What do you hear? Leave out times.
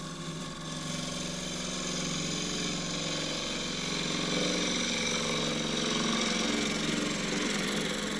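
Half-inch deep-fluted bowl gouge cutting the inside of a green casuarina bowl spinning on a lathe: a steady rushing hiss of wet shavings being cut away. It comes in three long passes.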